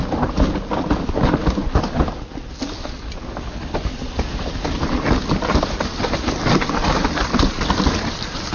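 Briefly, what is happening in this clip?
Trek Slash mountain bike descending a rough trail: tyres knocking over rocks and roots while the chain and frame rattle in irregular clicks and clatters.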